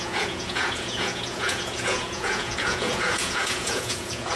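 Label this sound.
dog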